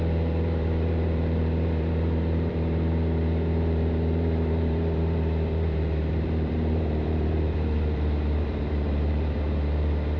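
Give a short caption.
Single-engine light aircraft's piston engine and propeller droning steadily, heard from inside the cockpit.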